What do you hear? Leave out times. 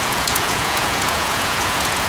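Steady rain falling: an even hiss of many drops.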